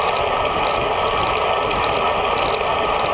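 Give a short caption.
Steady rush of wind and road noise on a handlebar-mounted GoPro on a road bike riding at pace in a group. The noise is loud and unchanging throughout.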